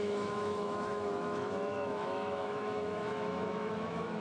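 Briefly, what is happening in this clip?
Racing outboard motor running flat out as a small race boat speeds past on the water.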